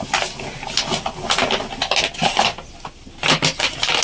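Crinkling and rustling of a wheat-flour packet as it is shaken out into a metal basin: a string of short, irregular crackles.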